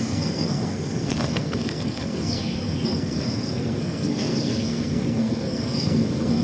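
Outdoor ambience of birds and insects chirping: high thin chirps and several short calls sliding downward in pitch, over a low steady rumble. A single sharp click about one and a half seconds in, and a fainter one near the end.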